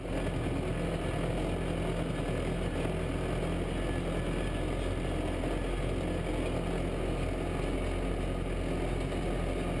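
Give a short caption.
Massey Ferguson 590 tractor's four-cylinder Perkins diesel running steadily as the tractor drives along, heard from inside its open, windowless cab.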